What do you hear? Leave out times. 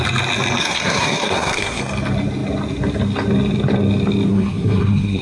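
OO gauge model train, a small tank locomotive with its coach, running on the layout.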